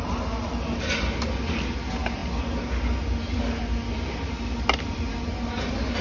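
Steady low rumble and hum of restaurant background noise, with faint chatter and a single sharp click about four and a half seconds in.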